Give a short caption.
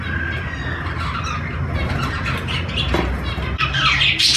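Cockatiels and budgerigars calling in an aviary: soft chirping and chatter.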